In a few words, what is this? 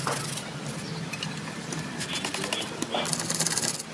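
spray bottle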